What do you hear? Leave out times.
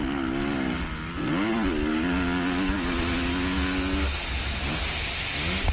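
MX2 motocross bike's engine, heard from the rider's helmet, revving up and dropping back again and again as it is ridden hard around a dirt track, over a heavy low rumble of wind on the microphone.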